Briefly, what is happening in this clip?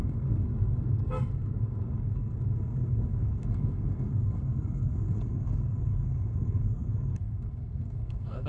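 Car driving, heard from inside the cabin.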